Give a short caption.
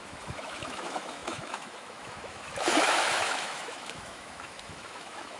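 Small waves lapping and trickling at the edge of a calm sea.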